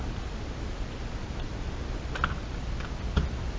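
A few light clicks as a screwdriver works an action screw through a rifle's bedded stock into the action, two of them a little louder about two and a half and three and a half seconds in.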